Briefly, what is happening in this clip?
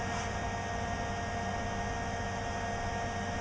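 Steady electrical hum made of several constant tones over a light hiss, with no distinct knocks or other events.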